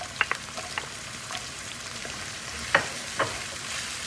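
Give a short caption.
Diced white onions sizzling in hot oil in a nonstick pan, a steady frying hiss, while a wooden spatula stirs them and knocks against the pan with several sharp taps.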